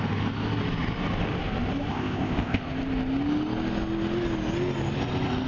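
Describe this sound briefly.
A pack of speedway saloon cars racing, their engines revving up and falling off again in repeated waves as they come through the corner and pass.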